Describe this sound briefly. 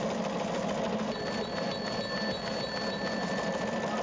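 Teleprinter clattering steadily as it types out a telegram: a fast, even mechanical chatter.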